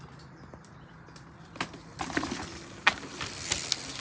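Mountain bike rolling down a dirt trail: a steady low rumble from the tyres, broken by a few sharp rattles and knocks from the bike about two seconds in and again around three seconds in.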